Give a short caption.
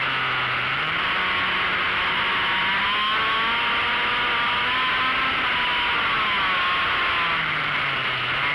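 Go-kart engine heard from on board, running hard, its revs dropping into each corner and climbing again on the straights several times over.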